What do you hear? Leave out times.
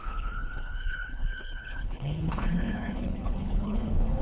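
Police cruiser's siren sounding in several short rising sweeps that cut off and start again, over the patrol car's engine and road noise.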